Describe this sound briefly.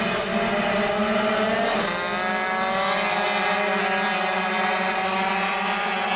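Several pocket bikes racing, their small two-stroke engines whining at high revs, pitch rising and falling as riders throttle through the corners.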